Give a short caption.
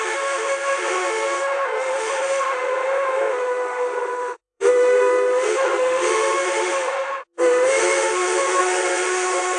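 Central Railroad of New Jersey three-chime steam whistle blowing long blasts of one steady chord.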